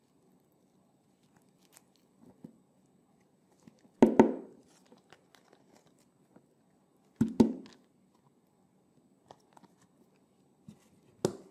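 A handheld plastic julienne grater drawn across a wedge of winter melon, three crisp scraping strokes a few seconds apart as strips of flesh tear away. Faint rustling of the shredded strands between strokes.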